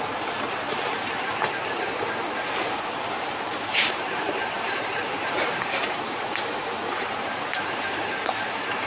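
Insects calling in a steady, high-pitched drone, with a few short sharp sounds scattered through it.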